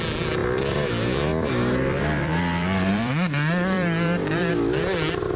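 Dirt bike engines running close by, the revs climbing and dipping with the throttle, highest about three seconds in.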